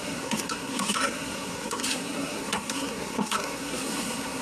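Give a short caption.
Metal spoon clinking and knocking irregularly against a stainless steel cooking pot while lentils are stirred, over the steady rushing hum of a petrol vaporizing burner.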